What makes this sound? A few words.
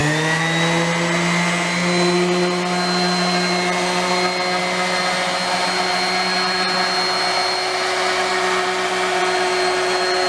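orbital sander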